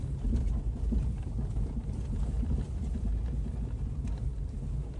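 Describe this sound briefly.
Jeep's engine and drivetrain running with a steady low rumble, heard from inside the cabin as it crawls over a rough, rocky track, with a few short knocks and rattles from the bumps.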